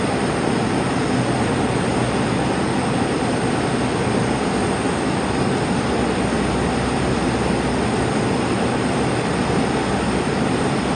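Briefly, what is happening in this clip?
Bunsen burner flame burning with a steady, even hiss.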